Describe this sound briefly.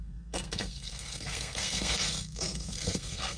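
Crinkling and rustling of hand-handled jewelry and its wrapping, with many small clicks and taps, over a low steady hum.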